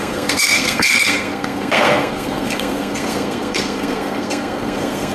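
Thin stainless steel and brass plates clanking as they are handled and set down: a few sharp metallic clanks in the first two seconds, one ringing briefly, then a lighter clink near four seconds.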